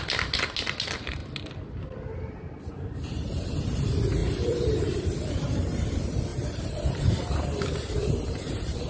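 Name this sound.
spray can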